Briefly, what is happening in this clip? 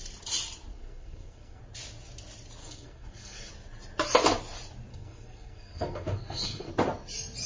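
Plastic lidded storage containers being handled and set down, with scattered knocks and clicks.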